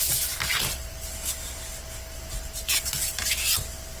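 Tarot and oracle cards being picked up and laid down on a cloth-covered table. There is one sharp tap about a second in, then a quick run of soft taps and slides near the end as a new spread is set out.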